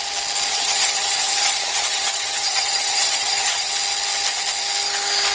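Small high-speed power tool running steadily with a high whine, grinding down the brazed repair on an antique side-by-side shotgun's action to a smooth slope. Near the end it is switched off and the whine falls as it spins down.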